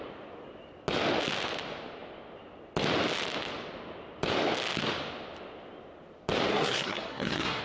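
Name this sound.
firework cake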